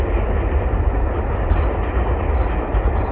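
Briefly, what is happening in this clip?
LMS Stanier 8F 2-8-0 steam locomotive working in the distance as it approaches: a faint, steady rumble with no distinct exhaust beats.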